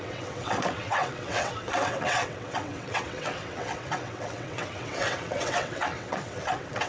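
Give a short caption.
Slotted wooden spatula stirring and scraping besan as it roasts in ghee in a pan: irregular rasping scrapes and light taps against the base of the pan. This is the slow roasting that takes the rawness out of the gram flour before it browns.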